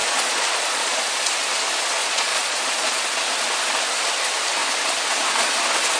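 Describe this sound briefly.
Steady soft rain falling: an even hiss dotted with fine scattered drop taps.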